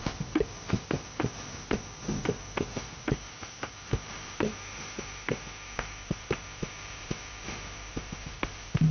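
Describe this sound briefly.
Footsteps on a dirt forest trail.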